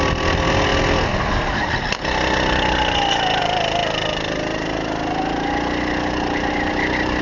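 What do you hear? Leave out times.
Go-kart engine running under load through a lap.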